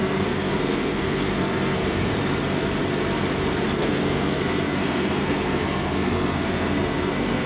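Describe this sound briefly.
Semi truck's diesel engine idling steadily.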